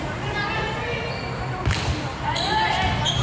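A volleyball struck once with a sharp smack about one and a half seconds in, echoing in a gymnasium, over indistinct players' and spectators' voices that grow louder near the end as the rally starts.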